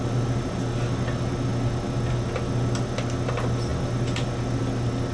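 A few light, sharp clicks and taps of cable connectors being handled and plugged into a controller box, over a steady low hum of lab equipment.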